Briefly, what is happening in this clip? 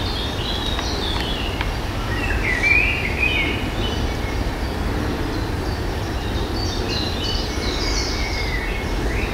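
Wild birds singing.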